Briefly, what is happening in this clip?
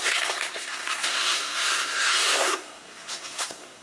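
A shipping package being torn open by hand. A few sharp crackles come first.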